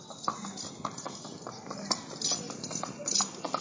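Horse's hooves striking asphalt at a trot: a quick, irregular run of sharp clip-clops, about three or four a second.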